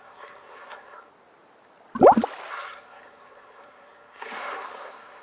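A single small plop into water with a quick rising pitch about two seconds in, the sound of a cast fishing line's bobber landing, trailing off in a short hiss. A fainter splashy rustle follows about four and a half seconds in.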